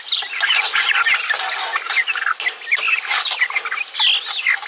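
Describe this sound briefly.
A flock of brown leghorn hens clucking and squawking over one another, unsettled by a person working inside their coop, with a few sharp knocks among the calls.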